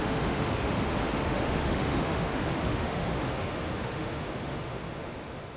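Waterfall rushing: a steady, even wash of water noise that fades away over the last three seconds.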